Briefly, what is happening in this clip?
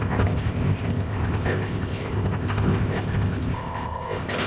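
Steady low engine and road rumble heard from inside a moving vehicle's cabin, easing off slightly as the vehicle slows for traffic ahead.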